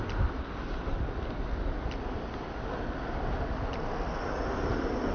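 Steady wind rushing over an action camera's microphone, mixed with tyre rumble from a Stromer ST3 speed pedelec rolling over asphalt, with a few faint ticks.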